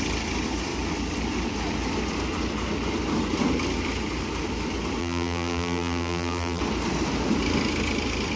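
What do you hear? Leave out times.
Tractor-driven Dasmesh paddy thresher running steadily while bundles of paddy are fed into it, the tractor's diesel engine holding a constant working speed under the load of the threshing drum.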